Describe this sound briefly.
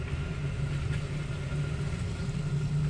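Calico mother cat purring steadily, a low, continuous, rapidly pulsing purr.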